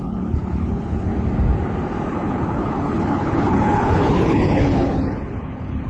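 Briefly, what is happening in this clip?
Road traffic on a two-lane highway: several vehicles pass close by one after another, each one rising and fading.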